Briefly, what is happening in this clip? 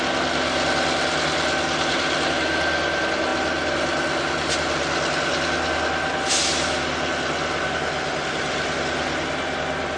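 Diesel locomotive engine idling steadily.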